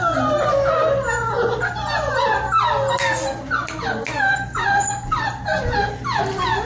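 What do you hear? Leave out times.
Pit bull puppy whining and whimpering.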